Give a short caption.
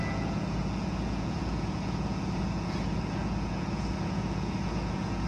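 Automatic tunnel car wash heard from inside the car: cloth brushes spinning against the car and water spraying on it, over a steady low drone of machinery.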